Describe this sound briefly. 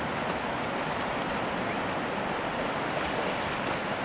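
Steady rush of shallow sea surf, with a dog splashing as it runs through the water.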